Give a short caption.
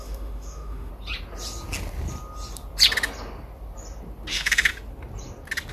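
Eurasian tree sparrows chirping at a seed feeder.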